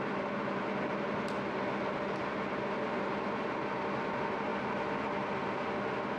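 LeBlond Regal heavy-duty engine lathe running under power with no cut, its spindle and 20-inch four-jaw chuck turning at about 544 RPM: a steady, smooth machine hum from the headstock gearing and 15 HP drive motor, made up of several steady tones.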